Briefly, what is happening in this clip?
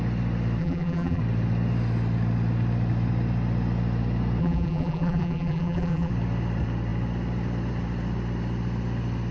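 A 1956 Ford four-cylinder tractor with a loader and backhoe, its engine running steadily as it drives along.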